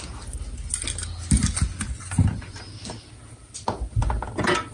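Scattered light clicks and knocks of small metal parts and tools being handled and set down on a workbench, with a handful of sharper knocks in the middle and later part.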